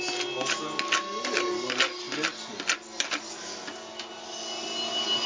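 A table knife scraping butter across dry toast: a rapid scratchy crackle that stops about three seconds in.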